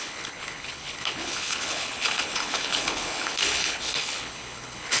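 A sheet of paper rustling and crinkling as it is folded and pressed flat by hand, with several sharp crackles, the loudest about three and a half seconds in.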